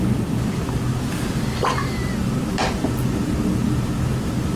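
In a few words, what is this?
clicks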